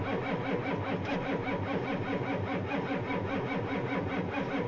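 Starter cranking the cold 7.3-litre IDI V8 diesel of a Ford F-250 at a steady, even rhythm without the engine firing, even after a shot of ether. The owner puts it down to batteries too weak and fuel that has probably gelled.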